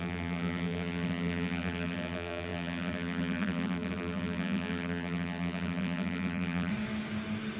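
Steady drone of a distant engine: a low hum that holds one pitch, with a second slightly lower tone running alongside it, over a soft background hiss.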